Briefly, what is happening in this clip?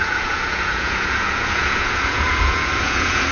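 Go-kart engine heard from the kart's onboard camera through a lap, its note rising and falling through the corners, over a heavy low rumble.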